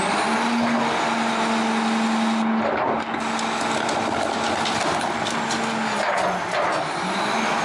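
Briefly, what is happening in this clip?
McNeilus rear-loader garbage truck's diesel engine revving up and holding high revs while the hydraulic packer runs its compaction cycle on a dumped compost cart, with a few metal clanks along the way.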